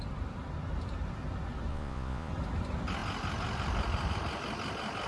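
Truck cruising at highway speed, heard from inside the cab: a steady low rumble of engine and road noise. About three seconds in, a louder hiss of road and wind noise joins it.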